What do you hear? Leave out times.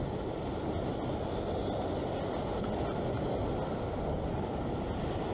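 Sea surf washing and breaking against a rock ledge: a steady rush of water, with wind on the microphone.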